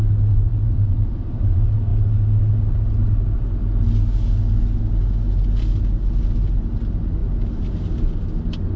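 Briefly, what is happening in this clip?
A car being driven: a steady, low rumble of engine and road noise.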